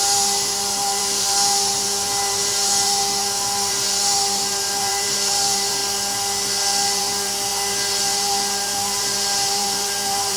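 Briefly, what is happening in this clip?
CNC router spindle running at 12,000 RPM with a steady whine as a 4 mm end mill spirals down through a cast aluminium plate.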